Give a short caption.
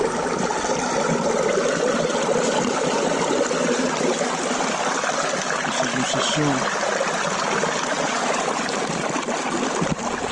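Water running steadily through a Dragonfly gold sluice box, washing over its expanded-metal riffles as gravel is slowly fed in.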